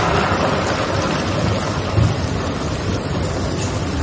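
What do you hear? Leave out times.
Jalebi batter frying in hot ghee in a shallow pan: a steady sizzle of bubbling fat that slowly eases off.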